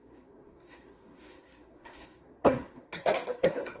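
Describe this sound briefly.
Scattered knocks and clicks of things being handled in a kitchen.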